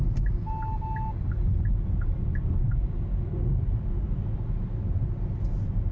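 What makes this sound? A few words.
car road noise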